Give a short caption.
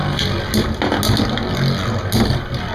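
Two metal Beyblade tops, Wolf and the left-spinning L-Drago, spinning in a plastic stadium and repeatedly clacking against each other.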